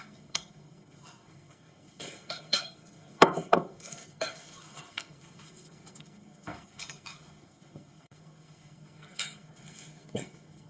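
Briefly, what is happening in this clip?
Kitchenware clinking and knocking: a drinking glass scooping flour against a stainless steel bowl and a small metal sieve tapping over a glass mixing bowl, in scattered sharp knocks.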